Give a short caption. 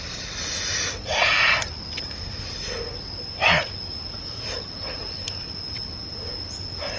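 A person eating close up.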